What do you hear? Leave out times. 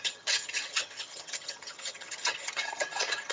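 Ratchet wrench clicking in short runs, with sharp metal clinks, as the already-loosened spindle bolts are backed out.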